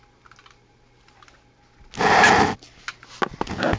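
Close handling noise: a loud rustling scrape about two seconds in, then a quick run of sharp clicks and knocks near the end.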